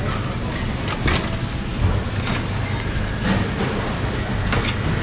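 A blade paring the rind off a melon in a few short, sharp scraping strokes, over a steady low rumble.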